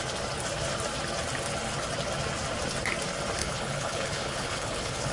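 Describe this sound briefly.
Meatballs and vegetables frying in a pot, a steady sizzle.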